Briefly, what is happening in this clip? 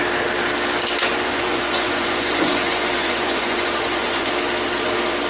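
Table saw with a wobble wheel dado blade running.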